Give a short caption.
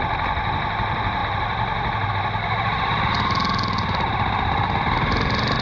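Motorcycle under way: the engine running with wind noise rushing over the bike-mounted microphone.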